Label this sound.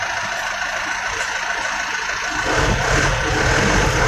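vehicle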